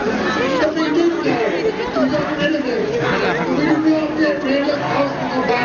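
Crowd chatter: many voices talking over one another, with no single voice standing out.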